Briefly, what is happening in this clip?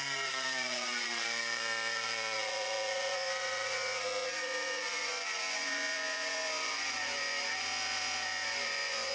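Servo-hydraulic test machine shaking a clamped thin strip, giving a steady buzzing hum with many overtones.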